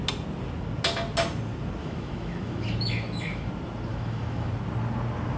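Hand tool clinking against metal parts of a motorcycle engine, three sharp clinks within the first second and a half, then a few short chirps of a small bird about three seconds in, over a low steady hum.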